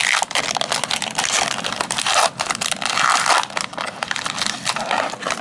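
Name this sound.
foil wrapper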